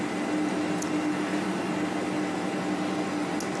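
Steady low mechanical hum with an even hiss, like a fan or air-handling unit running, with two faint ticks about a second in and near the end.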